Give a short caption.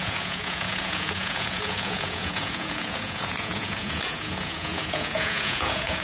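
Pomfret fish frying in shallow oil in a nonstick pan, a steady sizzle, with a spatula scraping and knocking against the pan a few times as the pieces are turned and lifted out.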